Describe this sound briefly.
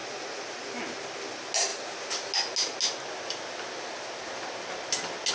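Sharp metallic clinks and taps of tools and valve parts against a small-block Chevy cylinder head while its valves are being stripped out.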